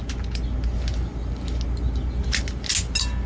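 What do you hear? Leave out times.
Wire stripper snipping and clicking on thin red hookup wire as the insulation is stripped from the ends: a series of sharp snips.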